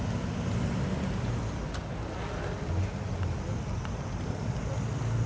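1964 Pontiac GTO's V8 engine running at a slow roll, a steady low exhaust note that grows louder near the end as the car comes close.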